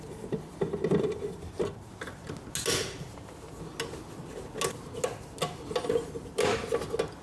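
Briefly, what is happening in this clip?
Handling noises from taking apart a wall-mounted stainless steel can filler: irregular clicks, knocks and metal scraping as its cover and fittings are worked loose.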